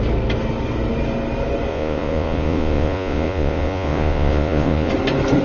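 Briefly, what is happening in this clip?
Seibu 2000 series electric train accelerating, heard from aboard.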